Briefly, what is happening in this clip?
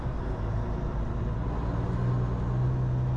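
Road train prime mover's diesel engine running at low speed.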